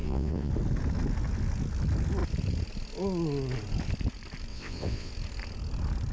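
Mountain bike riding fast over a bumpy dirt and grass trail: wind buffeting the microphone, with the rattle and knocks of the bike over the ground.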